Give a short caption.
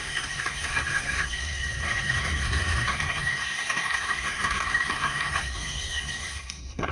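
Dremel rotary tool with a small wire brush attachment running against a rusty antique key, scrubbing off scale: a steady whine with a scratchy crackle of the bristles on the metal.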